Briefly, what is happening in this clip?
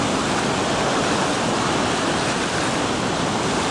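Steady rushing noise of river whitewater rapids.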